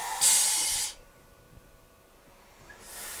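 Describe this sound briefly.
Steady hiss from a Tormach personal CNC mill during a manual tool change.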